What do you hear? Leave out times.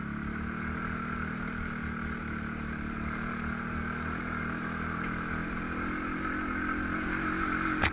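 Kawasaki KFX700 ATV's V-twin engine running on board as it is ridden over a rough dirt trail, its pitch rising and falling with the throttle.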